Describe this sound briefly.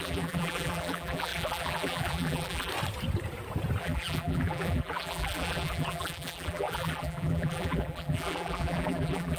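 Wind buffeting the microphone on a small boat, with water knocking and splashing against the hull and a faint steady hum underneath.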